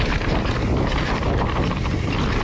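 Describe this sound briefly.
Mountain bike riding down a rocky dirt trail: tyres on loose dirt and the bike clattering over bumps, with steady wind rush on the microphone.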